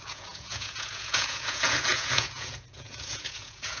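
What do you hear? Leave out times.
Tissue paper crinkling, rustling and tearing as a wrapped gift is unfolded and pulled open by hand, in quick irregular crackles.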